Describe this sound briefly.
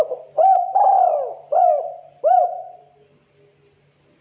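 Spotted dove (tekukur) cooing.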